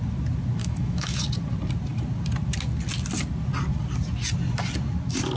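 Paper and adhesive handling: glimmer-paper stars peeled off a roll of glue dots and pressed onto a card, heard as scattered light crackles and taps over a low steady hum.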